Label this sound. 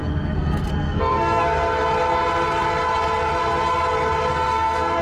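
train horn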